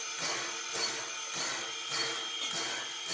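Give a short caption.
Steam locomotive (a 1910 2-6-0 Mogul) standing under steam, with a steady hiss and a few sharp metallic clanks.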